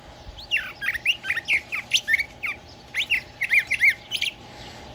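Songbird singing: a fast, varied run of high chirps and slurred notes, starting about half a second in and lasting about four seconds.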